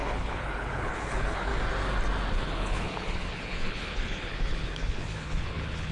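Footsteps at a walking pace, about two a second, over a steady low outdoor rumble.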